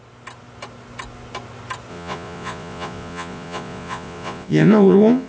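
Clock ticking steadily, about three faint ticks a second, over a low steady hum. A man's voice cuts in near the end.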